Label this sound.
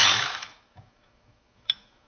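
cordless ratchet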